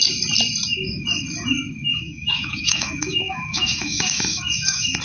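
Night insects calling: a steady high buzz with a chirping pulse repeating about three times a second, with a few sharp clicks, the loudest just after the start.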